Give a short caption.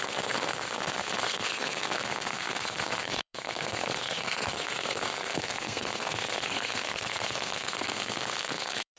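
Steady rain falling on a field of crops and wet ground, an even hiss of many small drop impacts.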